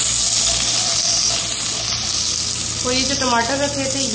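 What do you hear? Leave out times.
Ginger-garlic paste and cumin seeds sizzling in hot oil while they are stirred with a slotted spoon.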